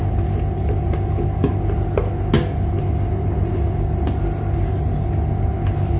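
A steady machine hum with a fixed tone, with a few light metal clinks of a stainless-steel mixing bowl against a cake ring as batter is poured from it; the sharpest clink comes about two and a half seconds in.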